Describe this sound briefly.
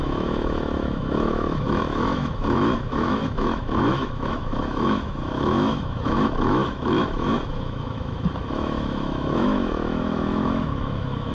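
Yamaha dirt bike engine running under the rider, revving up and down continuously as the throttle is worked.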